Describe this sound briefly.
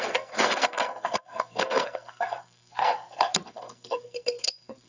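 Irregular clattering, rattling and scraping of coffee-making equipment being handled on a kitchen counter.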